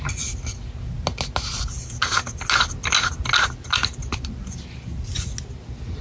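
Nail-art stamping tools scraping against a metal stamping plate: about five short, sharp scraping strokes in quick succession, roughly two a second, after a single soft knock at the start.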